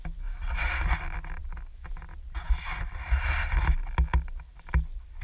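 Handling and air noise on a body-worn action camera as its wearer moves through a field: two long rushes of noise, then a few sharp knocks near the end, over a constant low rumble.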